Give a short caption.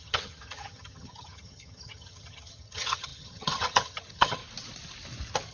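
Irregular sharp clicks and knocks over a steady low background.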